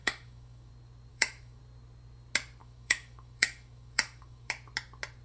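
Fingers snapping about ten times at an uneven pace, over a steady low hum.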